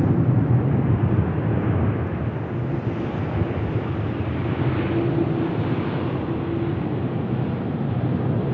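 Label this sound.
jet airliner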